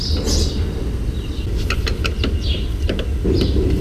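A hand grease gun being handled at a tractor's steering joints: a few light metal clicks and scrapes.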